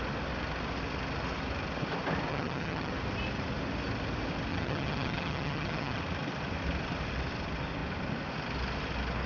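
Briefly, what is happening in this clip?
Volvo EC 300 excavator's diesel engine running steadily as it works.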